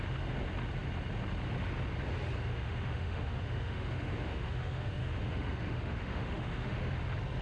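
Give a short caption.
BMW R1200GS Adventure's boxer-twin engine running steadily while riding, mixed with wind rush on the action-camera microphone.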